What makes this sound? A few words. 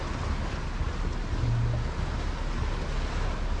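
waves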